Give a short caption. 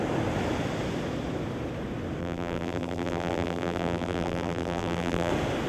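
Ocean surf breaking and washing up a sandy beach.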